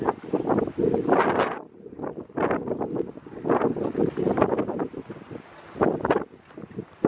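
Wind buffeting the camera microphone in irregular gusts, with footsteps crunching on gravel.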